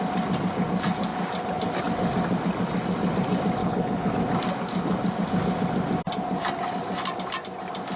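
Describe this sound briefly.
Small boat's outboard engine idling with a steady, fast, even pulsing. Scattered light clicks and knocks sound over it.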